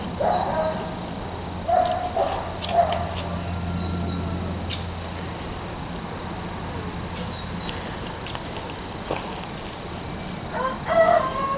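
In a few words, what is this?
rooster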